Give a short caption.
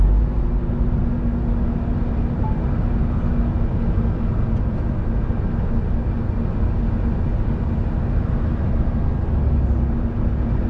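Scania R500 truck heard from inside the cab while cruising on a motorway: a steady engine drone with a constant low hum, under continuous tyre and road rumble.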